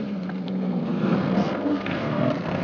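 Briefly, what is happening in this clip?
Lionesses growling continuously in low, overlapping voices as they confront a herd of Cape buffalo, swelling louder several times.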